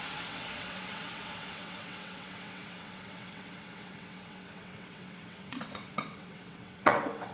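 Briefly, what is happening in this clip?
Tomato sauce sizzling as it is poured from a glass bottle into a hot frying pan of fried garlic and onion.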